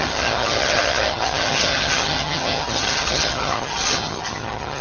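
Capri funicular car running along its track: a loud, steady rushing noise of the moving car, swelling slightly in the middle.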